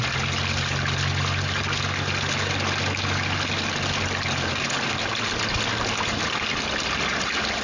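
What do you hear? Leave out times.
Small garden-pond fountain splashing and trickling steadily.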